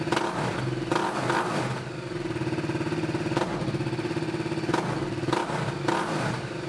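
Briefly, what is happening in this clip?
BMW G310R's single-cylinder engine running at idle through an Akrapovic race carbon exhaust, with several short clusters of throttle blips.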